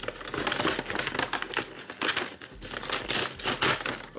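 Brown kraft-paper takeout bag crinkling and rustling in irregular bursts as its folded top is pulled open by hand.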